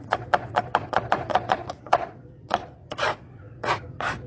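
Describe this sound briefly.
Knife slicing small onions on a plastic cutting board.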